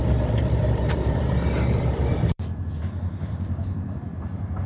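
Train running with a steady low rumble. It cuts off abruptly about halfway through and gives way to quieter background noise with a low hum.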